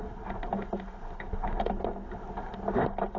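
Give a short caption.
Water rushing and splashing along the hull of a 49er skiff sailing fast, with frequent knocks and rattles and wind on the microphone.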